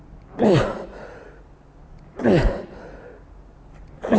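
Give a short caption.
A man's forceful, voiced exhalations, one on each rep of a heavy bent-over dumbbell row.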